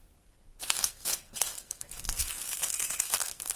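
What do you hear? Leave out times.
Small plastic bags of resin diamond-painting drills crinkling as they are picked up and handled.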